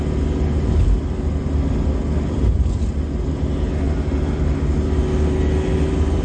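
Isuzu Panther New Hi Grade's diesel engine and tyre noise droning steadily, heard from inside the cabin while cruising at highway speed.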